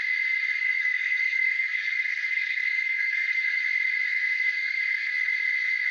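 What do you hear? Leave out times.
Steady, shrill drone of a chorus of insects, a constant high buzz that swells and eases slightly in loudness without stopping.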